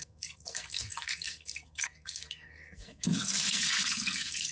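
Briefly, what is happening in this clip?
Tap water running into a stainless steel bowl of raw chicken gizzards in a sink while hands rinse and rub them.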